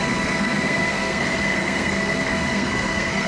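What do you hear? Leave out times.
Helicopter running with its engines and rotor turning, a steady high whine over a steady drone, heard at the open cabin door.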